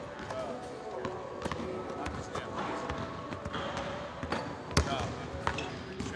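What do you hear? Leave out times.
A basketball bouncing on a hardwood court in a large empty arena, with short squeaks and a few louder hits.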